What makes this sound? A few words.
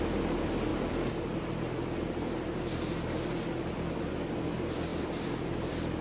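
spray gun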